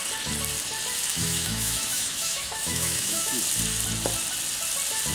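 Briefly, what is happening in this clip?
Boiled soba noodles sizzling steadily as they fry on a hot iron grill plate, moved and spread with chopsticks.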